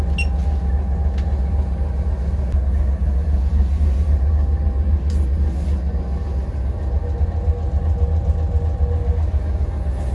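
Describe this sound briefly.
Diesel locomotive engine running steadily close by, a loud deep rumble.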